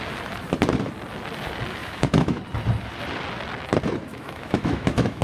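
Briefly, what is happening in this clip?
Aerial firework shells bursting in quick succession.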